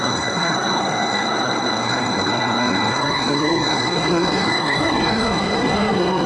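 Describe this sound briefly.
An electric multiple unit pulls away.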